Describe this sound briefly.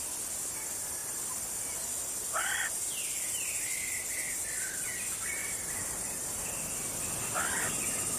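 Jungle ambience: a steady high-pitched chorus of crickets with scattered bird calls, mostly short chirps that slide downward.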